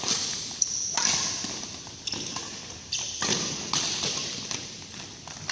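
Badminton rally: the shuttlecock is struck sharply by rackets several times, about half a second to a second apart, with players' footsteps on the court and a brief high squeak about a second in.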